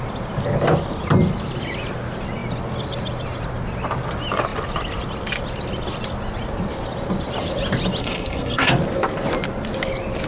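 Knocks and clunks from a pickup's rear topper hatch and truck bed as the hatch is opened and gear is stowed: two knocks about half a second in and a louder one near the end, over faint bird chirps.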